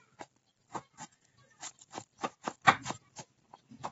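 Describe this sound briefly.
Kitchen knife slicing a firm raw vegetable into strips on a wooden cutting board: runs of quick chops, each a sharp tap of the blade through the flesh onto the wood, with short pauses between runs.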